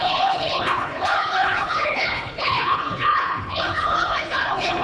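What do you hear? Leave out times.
Several voices of people around a boxing ring shouting and calling out over one another in a large hall, some of them high-pitched.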